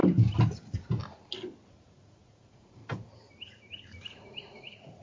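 A crappie swung into the boat: a few loud knocks and thumps in the first second and a half as the fish flops and is grabbed by hand. About a second and a half later a bird chirps five times in quick succession.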